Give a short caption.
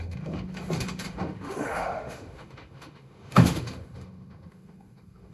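Wooden folding loft ladder and hatch being handled: soft rubbing and shuffling noises.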